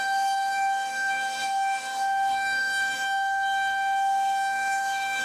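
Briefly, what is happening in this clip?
Federal Signal 2001-130 rotating electromechanical siren sounding a steady tone at constant pitch during a test.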